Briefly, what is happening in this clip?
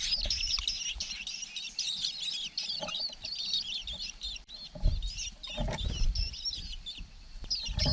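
Nestlings begging in the nest: a dense, continuous high-pitched chirping.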